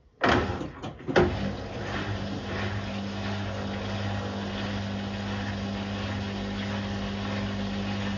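Beko washing machine's drain pump switching on about half a second in, with a couple of clicks, then running with a steady hum over rushing water.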